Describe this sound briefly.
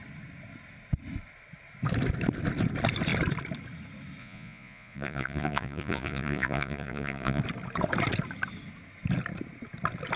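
Scuba diver breathing through a regulator underwater: a regular breathing cycle.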